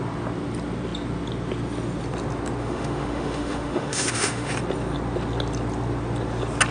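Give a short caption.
A person chewing food with faint mouth clicks and small crunches, over a steady low hum.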